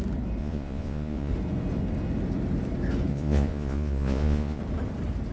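Diesel engine of a VolksBus 17.230 OD city bus idling steadily, with a brief knock about three and a half seconds in.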